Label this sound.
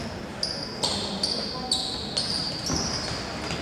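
basketball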